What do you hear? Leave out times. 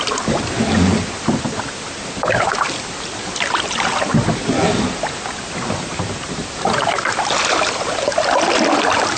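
Canoe paddle strokes.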